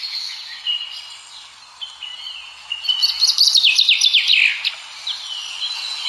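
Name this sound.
bird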